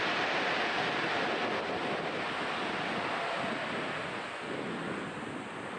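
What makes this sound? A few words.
jet airliner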